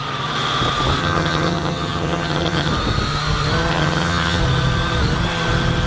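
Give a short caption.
Quadcopter drone's electric motors and propellers whirring loudly as heard from its onboard camera.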